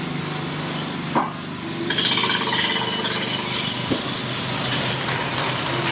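Street noise with a motor vehicle's engine running steadily, a single clink about a second in, and an abrupt cut to a different sound near the end.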